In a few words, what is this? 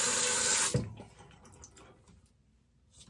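safety razor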